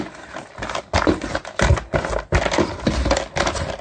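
A hand working chopped onion around whole raw chickens in a large aluminium pot: irregular rustling and handling noises, with a dull knock against the pot about two seconds in.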